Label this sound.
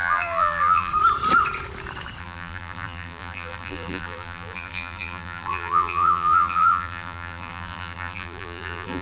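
rooster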